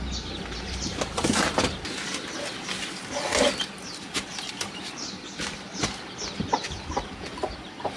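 Small birds chirping again and again in short, quick falling chirps, with a few sharp knocks or rustles over them, the loudest a bit under three and a half seconds in.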